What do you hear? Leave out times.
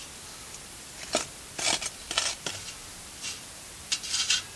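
Metal tongs picking up lit charcoal briquettes and setting them into stainless steel and aluminium mess-tin lids: irregular metallic clinks and scrapes, some ringing briefly, as the coals are loaded onto the lids to give top heat for baking in the mess tins.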